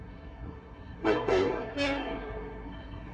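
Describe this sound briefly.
Norfolk Southern diesel freight locomotive sounding its horn.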